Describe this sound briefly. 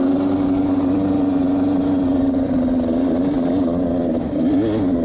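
Dirt bike engine running under throttle on a rough trail, its pitch rising and falling as the rider works the throttle.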